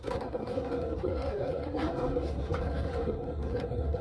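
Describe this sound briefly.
Steady motor-like hum from running machinery.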